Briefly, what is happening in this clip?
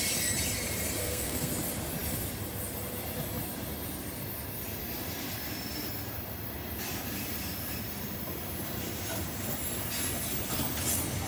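Freight train cars rolling through a curve: steel wheels grinding and squealing against the rails.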